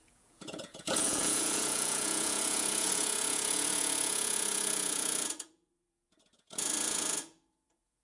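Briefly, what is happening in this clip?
Pneumatic hammer driving an intake valve guide into a Mopar 318 cylinder head. Light clicks of tools being handled.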